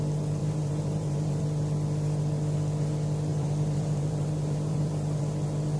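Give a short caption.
A steady low hum with several overtones above it, holding one unchanging pitch, over a faint hiss.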